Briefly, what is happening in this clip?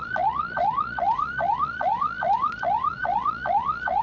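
Ambulance siren heard from inside the ambulance's cab.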